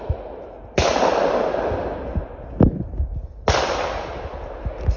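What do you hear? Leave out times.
Shotgun shots at clay targets.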